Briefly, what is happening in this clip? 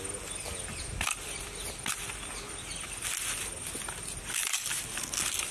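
Dry sticks and palm fronds being snapped and crushed by hand: a few sharp cracks with softer crackling between them.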